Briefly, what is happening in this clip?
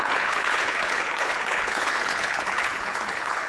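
Audience applauding: a dense crowd of hand claps that slowly dies down.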